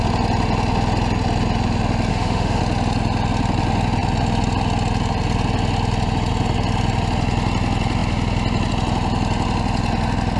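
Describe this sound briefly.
BCS 740 two-wheel tractor's engine running steadily in first gear, its power takeoff driving the vibrating digging pan of a Power Potato Digger through a potato row.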